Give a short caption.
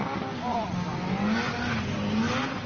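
High-boost turbocharged Toyota engine revving hard during a burnout, its pitch repeatedly rising and falling as the throttle is worked. The rear tyres are screeching as they spin against the track.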